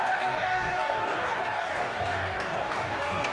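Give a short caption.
Basketball game in a large, echoing gymnasium: the ball bouncing on the court amid a steady din of indistinct voices from players and spectators.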